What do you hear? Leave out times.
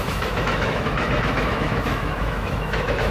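Amtrak Superliner passenger cars rolling away along the track, wheels rumbling with irregular clicks and clacks over the rail joints, slowly fading as the train recedes.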